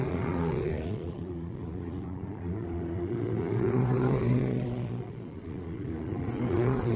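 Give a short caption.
Dirt-track modified race cars' V8 engines running laps on a clay oval, the sound swelling and fading as cars pass close by, several times, with revving in and out of the turns.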